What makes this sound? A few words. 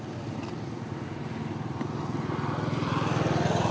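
engine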